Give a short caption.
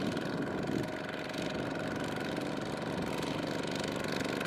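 Kubota RT140 walking tractor's single-cylinder diesel engine chugging steadily under load as it hauls a trailer through a soft field.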